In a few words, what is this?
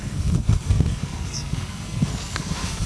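horse hooves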